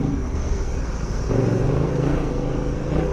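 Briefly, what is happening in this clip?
Yamaha Ténéré 700's parallel-twin engine pulling the bike along a dirt track, its pitch rising and falling several times as the throttle is opened and closed through gear changes.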